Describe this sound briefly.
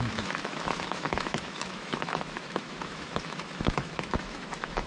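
Steady rain falling.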